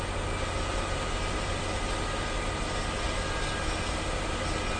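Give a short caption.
Scania Omnicity CN94UB single-deck bus heard from inside the saloon while driving along: a steady, heavy diesel drone with road noise and a thin whine that drifts slightly in pitch.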